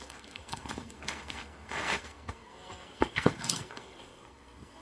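Light handling sounds on a workbench as a foam wing core and small tools are moved: a soft rub about two seconds in, then a few sharp clicks and taps about a second later.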